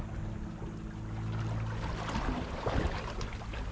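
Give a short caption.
Small boat's engine running steadily under wind on the microphone and the wash of waves.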